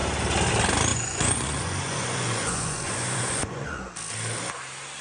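New Holland 3600 tractor's diesel engine, fitted with a Holset turbocharger, running and revving. It is loudest in the first second or so, and a high turbo whistle rises about a second in.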